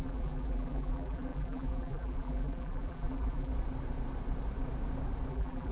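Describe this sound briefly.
A car engine idling, heard from inside the cabin as a steady low hum.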